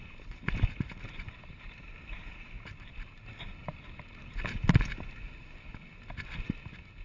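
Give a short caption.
Mountain bike riding fast down a rough, stony dirt trail: a constant rattle and rumble of tyres and frame, broken by repeated sharp knocks as the wheels strike rocks and bumps.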